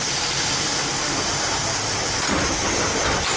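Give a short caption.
KiHa 38 diesel railcar's DMF13HS six-cylinder engine idling.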